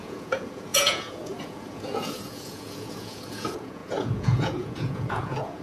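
Spatula stirring and scraping grated boiled potato through a fried onion-and-pea masala in a kadai, with a sharp metal clink about half a second in and faint sizzling.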